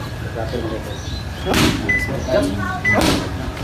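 Boxing gloves smacking into focus mitts during pad work: two sharp punches landing, a second and a half apart.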